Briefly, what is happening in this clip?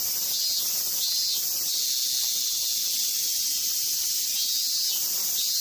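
Cicadas singing: a loud, steady, high-pitched buzz.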